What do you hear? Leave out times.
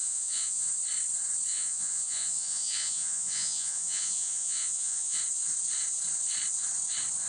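Insects droning steadily and high-pitched.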